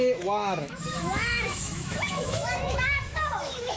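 A group of children shouting and chattering excitedly in Indonesian, several high voices overlapping, calling out about a snake tattoo.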